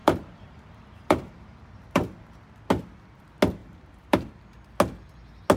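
A shoe with a wine bottle wedged in it is slammed heel-first against a wall nine times in a steady rhythm, a little quicker near the end. Each blow is a sharp whack, meant to drive the cork out of the bottle.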